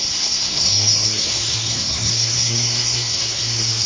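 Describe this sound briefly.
Aerosol brake parts cleaner hissing steadily as it is sprayed over an engine's exposed cylinder head.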